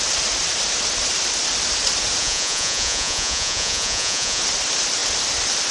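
Steady, even hiss with no clear pitch or rhythm, and a few faint clicks about five and a half seconds in.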